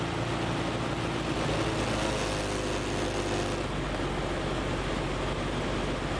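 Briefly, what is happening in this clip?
Propeller engine of a light aircraft running steadily in flight, a constant drone heard from inside the cockpit.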